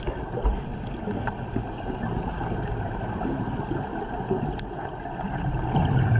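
Steady rushing underwater noise of water and air around a diver, with a louder low rumble about five and a half seconds in.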